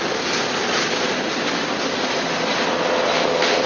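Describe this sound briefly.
CSX freight train of empty open-top cars rolling past, its wheels clicking over rail joints over a steady rumble.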